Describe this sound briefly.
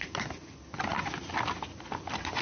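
Handling sounds from 3.5-inch floppy disks and a cardboard diskette box being opened: light plastic clicks, cardboard scraping and rustling.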